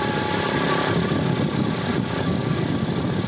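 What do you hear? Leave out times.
Apollo 125cc pit bike's single-cylinder four-stroke engine running under way, its note shifting with the throttle.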